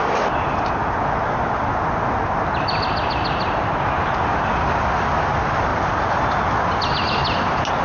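Steady rain falling on the tent, with a bird trilling briefly twice in the background. Just before the end, a single sharp clink of a knife against a glass bowl.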